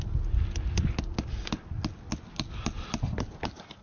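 Farrier's hammer driving a horseshoe nail through the shoe into a horse's hoof: about ten quick, sharp strikes, roughly three a second, growing louder and stopping shortly before the end.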